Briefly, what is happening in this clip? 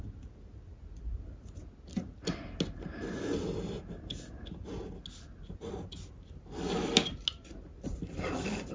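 Graphite pencil drawing lines on paper.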